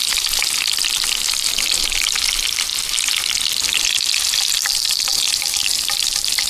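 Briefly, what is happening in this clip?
Hot oil sizzling in a frying pan around a chip-breaded trout fillet, a dense fine crackle that slowly fades.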